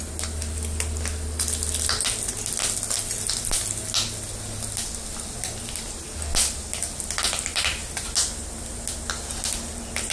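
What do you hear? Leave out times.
Panch phoron spices and dried red chillies frying in a little hot oil in an iron kadhai: irregular crackling and popping.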